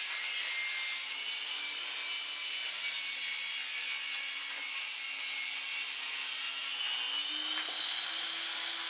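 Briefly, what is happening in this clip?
A portable 10-inch table saw, its motor spinning the blade at about 7,500 RPM, rips through a wooden door jamb. The saw's whine dips in pitch as the blade takes the load and rises again as it eases.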